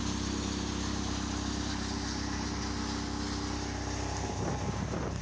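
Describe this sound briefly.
Tractor engine driving a cutter thresher that is threshing soybean.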